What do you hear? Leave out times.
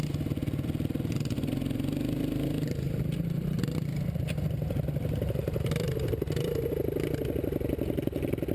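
Dirt bike engine running as it is ridden, the revs rising and falling.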